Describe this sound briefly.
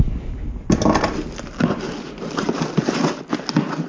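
Cardboard shipping box being cut open and unpacked: flaps pulled back and packing paper inside crinkling and rustling, with many small crackles.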